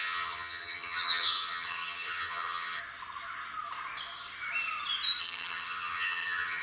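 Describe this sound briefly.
A dense chorus of many small songbirds chirping and twittering over one another, with short whistled notes and quick downward-sweeping calls.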